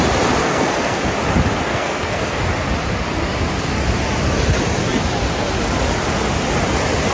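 Small surf breaking and washing up a sandy beach as a steady rush, with wind buffeting the microphone at times.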